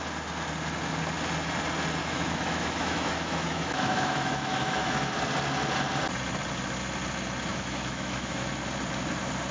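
Land Rover engine running while driving, heard from inside the cab with road noise. The engine note changes abruptly about three and a half seconds in and again a couple of seconds later, with a thin steady whine in between.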